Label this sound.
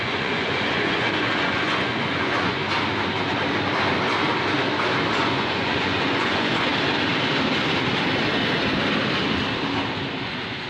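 freight train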